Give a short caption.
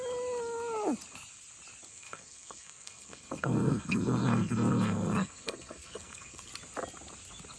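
Domestic animal calls.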